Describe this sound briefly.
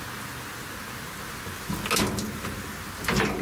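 Irregular metal clanks and knocks of a wrench working on the steel clutch band linkage of a Bucyrus-Erie 15B shovel.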